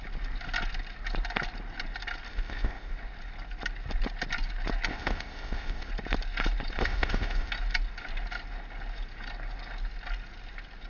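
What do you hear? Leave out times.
Downhill mountain bike clattering over a dusty, rocky trail, with the bike rattling over bumps and a low rumble on the helmet camera's microphone.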